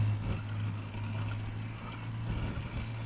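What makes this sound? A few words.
motorized bicycle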